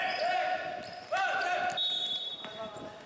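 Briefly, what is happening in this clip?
Basketball being played.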